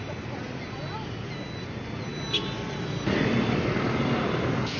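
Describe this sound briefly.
Outdoor city street ambience.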